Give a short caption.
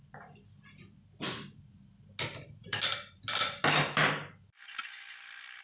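Kitchen dishes and utensils clinking and knocking on a work surface, about a dozen sharp, irregular strikes.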